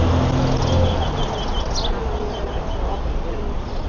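Street ambience: a small bird chirping in a string of short, high, repeated notes, over a low engine hum that fades out about one and a half seconds in.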